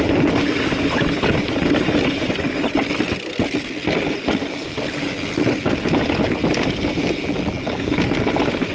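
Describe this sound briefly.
Mountain bike riding over rough sandstone and rock: a steady rush of tyre and ride noise with frequent knocks and rattles as the bike goes over ledges and rocks.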